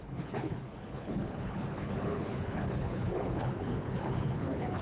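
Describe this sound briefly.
Running noise of an express train's passenger coach heard from inside: a steady rumble and rattle of wheels on the track with irregular clicks and knocks.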